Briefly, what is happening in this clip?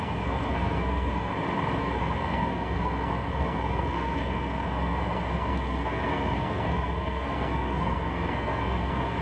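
Silverton motor yacht under way: a steady engine drone under water rushing and splashing along the hull.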